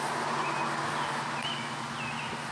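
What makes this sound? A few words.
outdoor ambience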